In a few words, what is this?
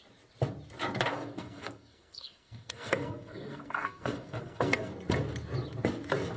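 ratchet wrench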